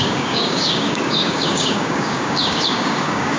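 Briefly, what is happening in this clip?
Small songbirds chirping faintly.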